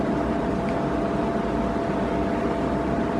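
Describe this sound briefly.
Steady hum of room background noise: an even noise with a faint constant tone, unchanging throughout.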